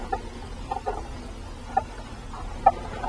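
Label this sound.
mount handling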